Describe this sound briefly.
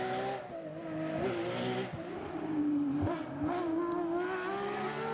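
Porsche 911 GT3 rally cars' flat-six engines revving hard, several cars in turn, the pitch climbing through each gear and dropping on every lift and shift.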